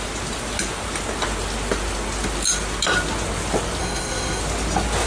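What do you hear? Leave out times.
Light metallic clicks and taps of aluminium small-engine parts being handled and fitted into the crankcase, scattered and irregular.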